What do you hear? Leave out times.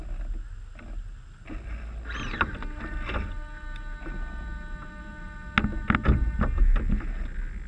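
Water splashing and slapping against the hulls of a Mini40 radio-controlled model trimaran under sail, over a low steady rumble of wind on the microphone.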